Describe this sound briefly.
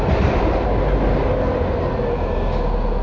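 Washington Metro railcar running on the rails, heard from inside the car.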